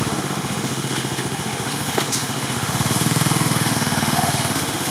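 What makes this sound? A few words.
motorcycle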